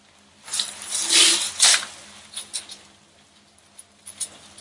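Gloved hands working over a paper drape: a rustle as a saline-soaked cotton wool ball is wiped downwards, then a sharp click just under two seconds in, followed by a few faint ticks.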